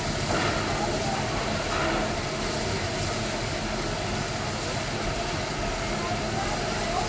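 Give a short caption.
Walt Disney World Railroad #3 "Roger Broggie", a 4-6-0 steam locomotive, arriving at a station.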